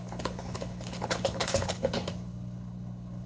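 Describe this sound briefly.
Metal wire whisk beating thick waffle batter in a bowl: rapid clicking and tapping against the bowl.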